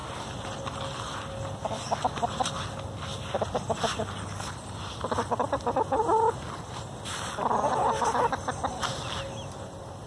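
Backyard hens clucking in four bursts of rapid clucks, the last two longer and louder.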